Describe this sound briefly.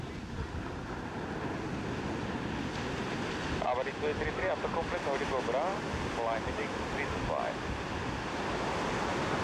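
Surf breaking against a rock breakwater, with wind buffeting the microphone.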